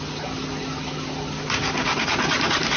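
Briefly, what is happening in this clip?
Knife working through a giant sea bass.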